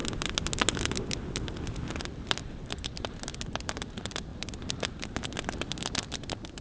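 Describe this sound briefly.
Wood campfire crackling and popping over a steady rush of flame.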